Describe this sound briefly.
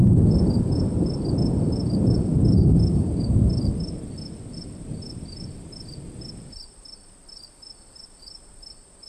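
Insects chirping in a steady, regular pulse.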